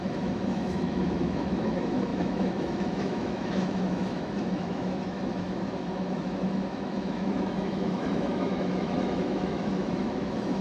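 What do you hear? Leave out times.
Covered hopper cars of a Union Pacific freight train rolling past steadily, their steel wheels running on the rails with a few faint clicks.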